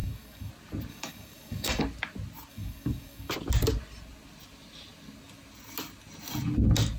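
Handling noise of small carved wooden parts and a plastic glue bottle: scattered light clicks and taps, a sharper knock about three and a half seconds in as the wooden helicopter body is picked up, and a louder dull thump about six and a half seconds in.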